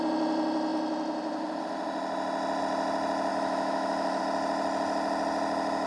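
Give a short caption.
Radio-controlled fire engine's motor running steadily with a whine.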